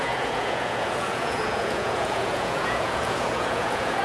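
Steady indoor-pool race background: swimmers splashing in the lanes under a low wash of spectators' voices.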